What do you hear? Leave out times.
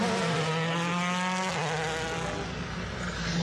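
Rally car engines running hard at high revs.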